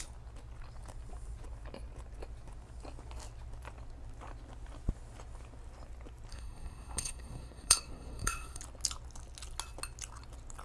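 Close-up chewing and mouth sounds of a person eating rice and fish, picked up on a clip-on microphone: many small wet clicks over a steady low hum. In the second half, a few ringing clinks of a metal spoon against ceramic dishes.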